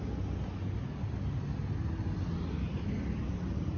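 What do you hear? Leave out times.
Road traffic.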